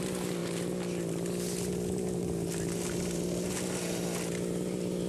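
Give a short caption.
29.5cc two-stroke petrol engine of a 1/5-scale RC monster truck running steadily at one speed, with no revving.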